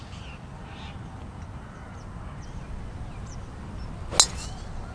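A driver striking a golf ball off the tee: one sharp crack about four seconds in, from a cleanly struck drive.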